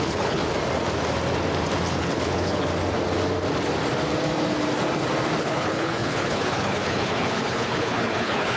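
Rail vehicle running on track: a steady rumble with faint clickety-clack and a thin wheel squeal sliding in pitch around the middle. It cuts off suddenly at the end.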